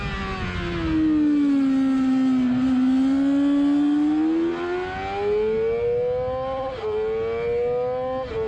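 Sport motorcycle engine at speed: the revs fall as the bike brakes into a corner, hold low through it, then climb as it accelerates out, with two upshifts near the end, each a sudden drop in pitch. Wind rush underneath.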